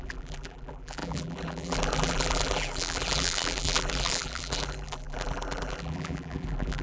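Rapid gunfire: a fast run of shots, densest from about two seconds in, over a steady low drone.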